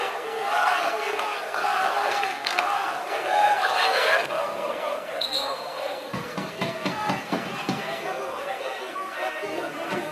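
Football stadium crowd: many spectators' voices shouting over one another, loudest in the first half, with one short high tone a little past halfway and scattered nearer voices after that.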